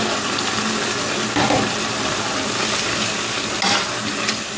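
Wok of saucy noodles and fresh cabbage sizzling steadily on the stove, while a spatula stirs it and knocks against the pan four times; the sharpest knock comes about four seconds in.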